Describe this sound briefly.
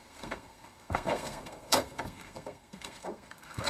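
Several sharp knocks and clunks at irregular intervals.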